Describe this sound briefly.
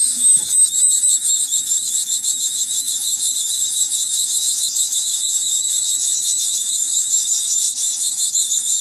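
Chickadee nestlings begging inside the nest box: a loud, high-pitched hissing chorus that starts suddenly.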